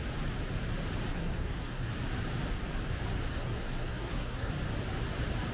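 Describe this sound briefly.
Heavy rain pouring, a loud, steady, even hiss with a strong low rumble beneath it.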